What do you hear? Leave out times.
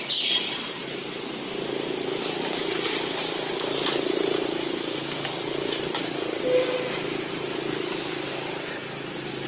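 Outdoor ambience.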